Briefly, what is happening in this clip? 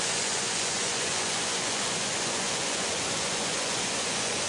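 Waterfall pouring down a rocky gorge into a plunge pool: a steady, unbroken rush of falling water.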